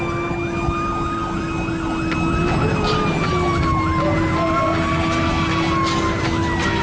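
Fire engine siren wailing, slowly falling in pitch over several seconds, over the truck's engine and road noise, heard from inside the cab.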